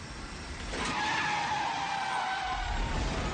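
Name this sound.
movie soundtrack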